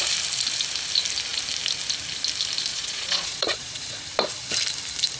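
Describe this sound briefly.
Minced garlic sizzling in oil in a carbon-steel wok, with a metal ladle scraping and tapping the pan.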